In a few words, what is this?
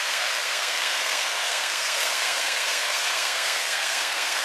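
hiss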